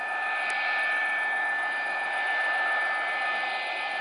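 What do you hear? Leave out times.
McDonnell Douglas MD-82's two rear-mounted Pratt & Whitney JT8D turbofans running steadily as the jet lines up on the runway: a rushing hum under a high, steady whine that barely changes in pitch.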